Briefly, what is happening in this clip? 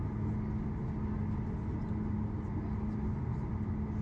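Cabin noise of a Boeing 737 MAX 8 taxiing, its CFM LEAP-1B engines at taxi idle: a steady hum with a constant low droning tone.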